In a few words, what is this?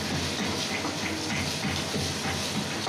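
stirring spatula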